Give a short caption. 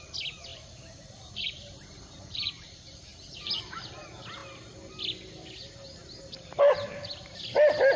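Birds calling.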